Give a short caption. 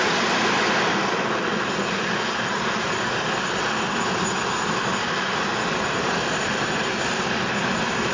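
Twin Rolls-Royce Avon turbojets of an English Electric Lightning F.6 running at low taxi power: a steady jet rush with a thin high whine.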